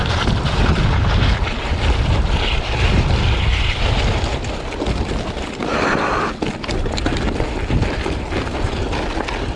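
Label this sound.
mountain bike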